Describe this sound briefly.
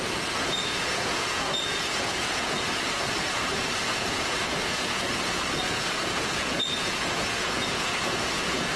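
Liberty ship's triple-expansion steam engine running, heard in its engine room: a loud, steady mechanical noise with no clear beat.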